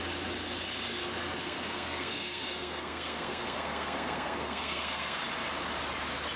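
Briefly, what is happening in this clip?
KiwiRail DC-class diesel-electric locomotive, with its EMD 12-645 two-stroke diesel, running as it hauls a container freight train: a loud, steady low drone over wheel and rail noise from the wagons. Heard from a car pacing alongside, with road and wind noise mixed in.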